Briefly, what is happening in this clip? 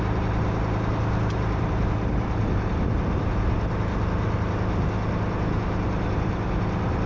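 Truck's diesel engine running steadily with a low, even drone, heard from inside the cab as it rolls slowly through a truck lot.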